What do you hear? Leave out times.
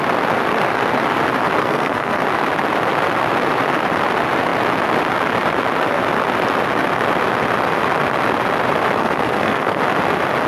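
Heavy rain falling steadily on floodwater, an even hiss with no breaks.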